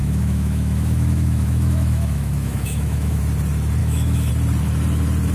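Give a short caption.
Engines idling in stopped traffic, a steady low rumble.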